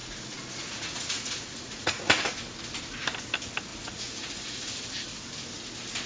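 Kitchen utensils clinking against cookware and plates, a few separate sharp clicks with the loudest about two seconds in, over a low steady background.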